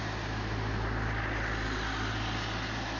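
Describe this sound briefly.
Road traffic.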